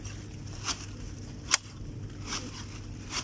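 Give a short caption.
Manual hedge shears snipping through creeper leaves and thin twigs.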